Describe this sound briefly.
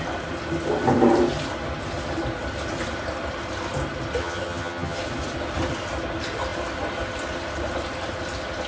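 A pot of water and a pan of tomato sauce heating on the hob: a steady watery hiss of liquid coming up to the boil.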